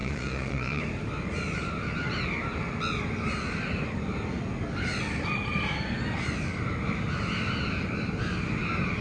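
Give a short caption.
Many crows cawing, their calls overlapping constantly, over a steady low hum of the city.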